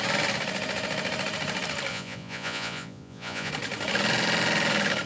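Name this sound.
sewing machine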